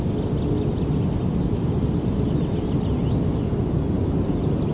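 Steady, fairly quiet outdoor background noise, mostly low-pitched, with a few faint distant bird chirps around the middle.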